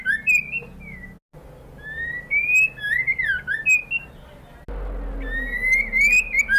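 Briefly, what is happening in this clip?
Female white-rumped shama (murai batu) calling to a male.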